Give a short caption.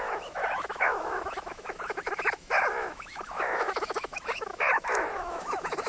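See-see partridge calling, a dense, unbroken run of short repeated notes.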